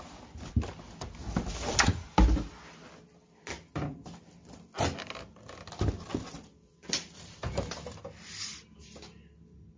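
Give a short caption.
Plastic wrapping and cardboard packaging rustling and crinkling, with clicks, knocks and scrapes as foam packing and a mini oven's plastic-wrapped baking tray are handled in a cardboard box.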